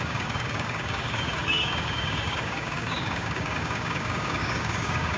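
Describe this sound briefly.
Busy town street traffic.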